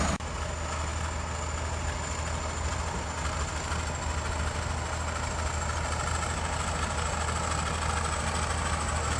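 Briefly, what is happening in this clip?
Shantui SD22 crawler bulldozer's diesel engine running steadily as the dozer pushes dirt.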